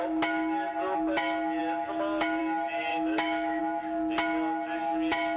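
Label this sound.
church bell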